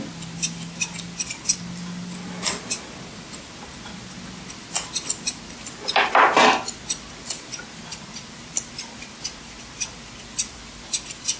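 Curved grooming scissors snipping the hair between a dog's toes: a string of short, sharp metal snips at an uneven pace, with one brief, louder noise about six and a half seconds in.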